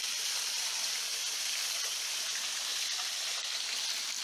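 Steady rush of flowing water, an even hiss.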